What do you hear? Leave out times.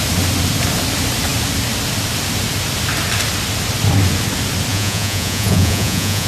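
Low steady rumble from wind and handling on a handheld camera's microphone as it pans, with a few soft thumps.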